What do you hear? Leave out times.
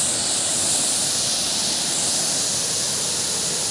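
Hogenakkal Falls on the Kaveri River: a loud, steady rush of a large waterfall in full flow.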